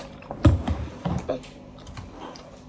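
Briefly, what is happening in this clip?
A child drinking from a plastic sports bottle and eating finger food from a plastic plate.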